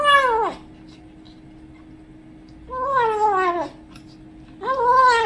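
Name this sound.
cat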